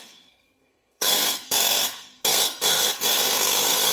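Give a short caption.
Pneumatic air hammer firing in rapid bursts against a rusted, seized torsion bar in a Chevy/GMC truck's lower control arm.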